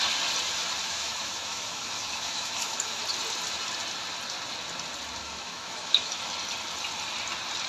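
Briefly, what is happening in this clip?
Battered mushroom pieces deep-frying in hot oil in a kadai.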